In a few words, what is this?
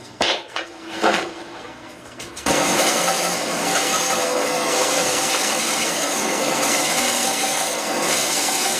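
bandsaw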